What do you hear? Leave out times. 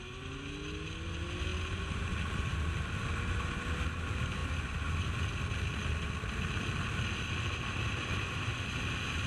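Motorcycle.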